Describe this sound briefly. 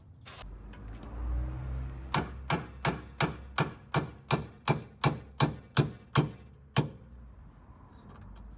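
Aerosol brake cleaner spraying in short hissing bursts onto a car's drum-brake hub.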